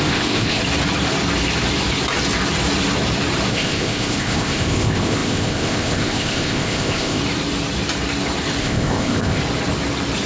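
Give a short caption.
Chicken fat rendering in a frying pan: a steady bubbling sizzle while the water in it is still cooking off.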